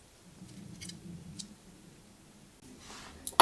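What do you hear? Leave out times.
Metallic clicks and scrapes from a Victorinox Swiss Champ pocket knife being worked against a wooden block.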